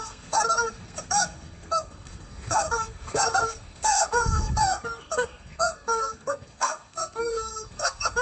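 Rubber screaming-chicken toys being squeezed, giving a rapid series of short squawks, about two a second, with a few longer held squeals near the end.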